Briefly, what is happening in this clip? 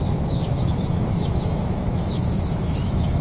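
Birds chirping in quick short calls over a steady high-pitched insect drone, with a low rumble underneath.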